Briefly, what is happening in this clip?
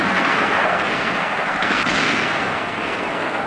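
Battle noise: steady rifle and machine-gun fire mixed with shell explosions, with several whistles falling in pitch through it.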